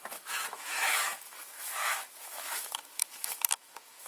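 Scraping and rubbing from a board and tools being handled on a wooden workbench: two long scrapes about a second and two seconds in, then a few light clicks and knocks.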